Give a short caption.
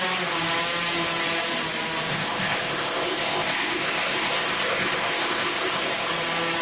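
Large eight-rotor camera drone hovering, its propellers giving a steady multi-tone whine and buzz. The pitch wavers briefly a couple of times as the motors change speed.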